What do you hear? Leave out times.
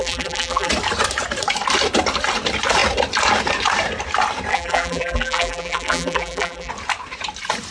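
Domestic pig chewing watermelon: a steady run of wet, irregular smacking and crunching.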